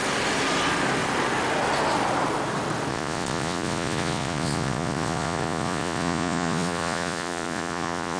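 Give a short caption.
Street traffic.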